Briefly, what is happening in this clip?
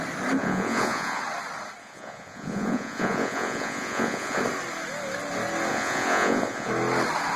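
Ford Mustang GT California Special's 4.6-litre V8 revved over and over in short rising and falling bursts.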